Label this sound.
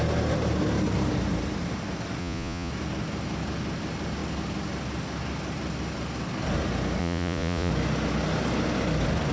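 tractor engine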